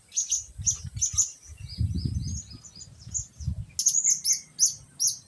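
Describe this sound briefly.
Blue-crowned hanging parrots (serindit) calling: short, sharp, high-pitched chirps in quick clusters, repeated throughout, over a steady high insect drone.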